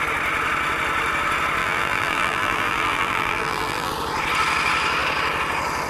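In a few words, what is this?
tractor engine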